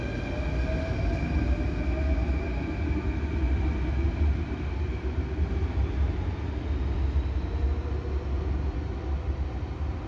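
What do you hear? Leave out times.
Athens metro electric train pulling out of an underground station.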